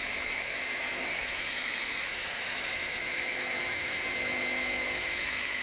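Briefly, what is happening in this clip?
Electric polisher with a foam pad running steadily with a high whine, pressed on painted motorcycle bodywork. It is working medium compound to polish out swirl marks.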